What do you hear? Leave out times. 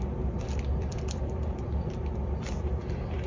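Scattered light clicks and taps from handling a plastic piping bag and a small dessert cup on a stone countertop while whipped cream is piped, over a low steady hum.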